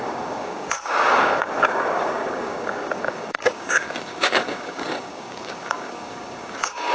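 Three sharp cracks of a PCP air rifle firing, about half a second in, midway and near the end, with smaller clicks and knocks between them.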